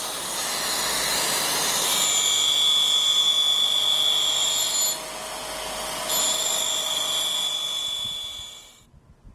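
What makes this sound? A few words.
grinding wheel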